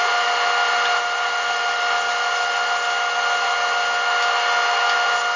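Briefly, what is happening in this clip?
Stationary disc sander running, its motor whining steadily while a pine block is sanded against the disc.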